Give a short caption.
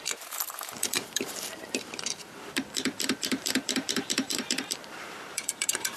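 Small metallic clicks and rattles from a restored 1890s brass ice box latch being worked by hand, its bolt and handle parts snapping and knocking.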